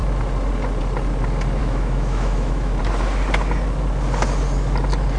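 BMW X5 4.6is V8 engine running at low revs as the car reverses slowly, heard from inside the cabin: a steady low hum with a few faint ticks.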